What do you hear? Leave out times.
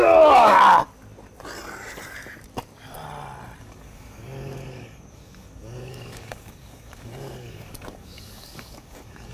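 A man in a trance-like state crying out without words.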